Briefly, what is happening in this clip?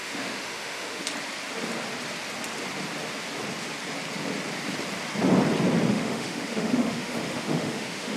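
Steady rain hissing.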